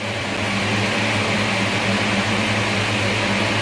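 Steady room noise: an even electric motor hum with a hiss, like a running fan, rising a little just after the start and then holding level.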